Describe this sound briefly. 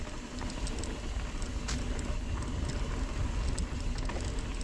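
Mountain bike ridden fast down a dirt trail: steady wind rumble on the microphone with tyre noise, and frequent short clicks and rattles from the bike over bumps.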